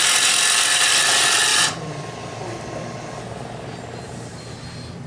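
Turning gouge cutting a spinning workpiece on a wood lathe: a loud hiss of the cut with a short break just at the start, then cutting again until about one and a half seconds in. After that only the lathe running quietly is left.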